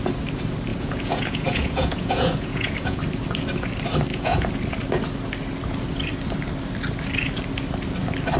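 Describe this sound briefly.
A cat licking from a bowl: faint, irregular wet clicks of its tongue, over a steady low hum.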